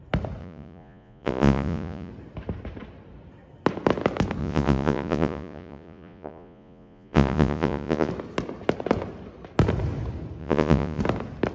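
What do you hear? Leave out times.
Fireworks display.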